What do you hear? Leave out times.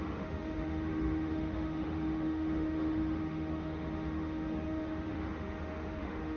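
Inside a car of an E231-1000 series electric train, fitted with its original Hitachi IGBT-VVVF traction equipment, running at speed.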